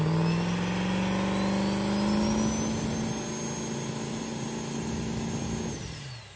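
1500-horsepower diesel race truck engine revved hard: its pitch climbs and holds with a high turbo whistle riding on it, then about six seconds in it is let off and engine and whistle wind down.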